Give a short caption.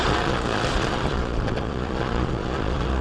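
Tornado-driven wind and heavy rain battering a moving car, heard inside the cabin as a steady noise.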